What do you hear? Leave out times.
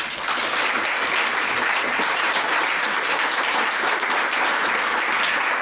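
The piano's last chord dies away.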